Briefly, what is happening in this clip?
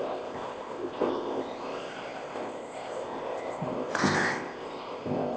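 Several electric 1/10-scale RC stadium trucks racing on an indoor track: motors and gears whining up and down as they accelerate and brake, with the tyres running on the surface.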